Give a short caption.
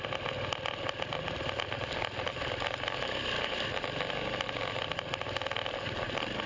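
Supermoto motorcycle engine running steadily under way, a loud, even drone without clear revving.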